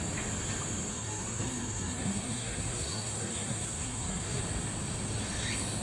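Steady outdoor background noise with a constant high-pitched trill that shifts slightly higher about two seconds in.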